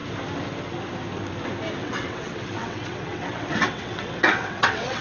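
Aloo tikki frying on a flat iron griddle, a steady sizzle, with a few sharp metal knocks near the end from the spatula and steel plate.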